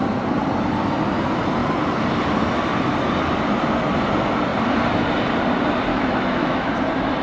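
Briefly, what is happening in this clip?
DUEWAG U2-type Stadtbahn train pulling out of an underground station.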